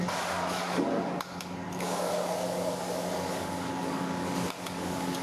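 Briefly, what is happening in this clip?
A steady mechanical hum, like a motor running, with a low drone and several fixed tones, broken abruptly a few times.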